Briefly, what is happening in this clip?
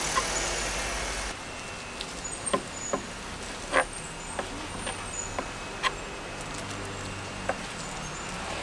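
Road traffic running steadily.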